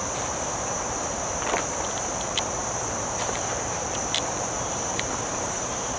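Steady, high-pitched chorus of insects such as crickets, with a few scattered crackles of footsteps in dry leaf litter.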